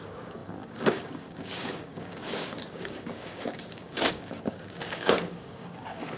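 Cardboard shipping box being cut open: a metal tool slitting the packing tape and the plastic packing-slip pouch, with rustling paper and tearing cardboard. Several short, sharp rips stand out, spread through, the strongest about a second in and again around four and five seconds in.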